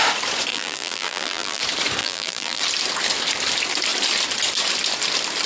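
Sharp strikes of an ice climber's tools biting into waterfall ice, a loud one about a fifth of a second in, smaller ones scattered through, and another near the end, over a steady pattering hiss.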